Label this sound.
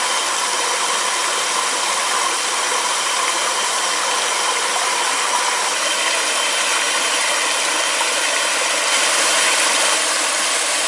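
stream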